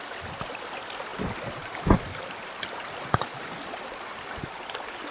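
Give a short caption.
Limestone spring creek running steadily over a riffle, with occasional small splashes and knocks as a netted trout is handled and released in the water.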